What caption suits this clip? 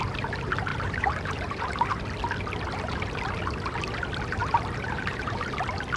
Soundscapes > Nature
A quick recording of water flowing through a small stream at Cannock Chase, Staffordshire. Distant traffic hum in the background. Zoom H6 Studio. XY Mics.
flowing, outdoor, flow, field-recording, nature, stream, water